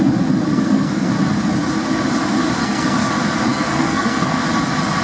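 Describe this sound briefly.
Porto Metro light-rail tram running along its track, heard from inside the car: a steady rumble with a thin, steady whine above it.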